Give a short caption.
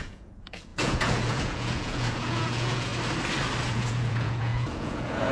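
Electric garage door opener running as the sectional door closes.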